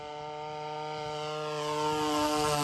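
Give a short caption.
55cc two-stroke gasoline engine of a radio-controlled FW-190 model airplane in flight.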